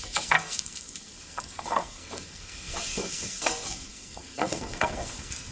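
Wooden boards being handled: a string of irregular knocks and scrapes as lumber is pulled from a pile, one board briefly ringing as it scrapes.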